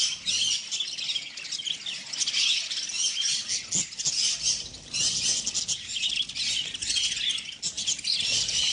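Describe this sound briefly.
A large flock of budgerigars chattering all together: a dense, unbroken mass of high chirps and warbles.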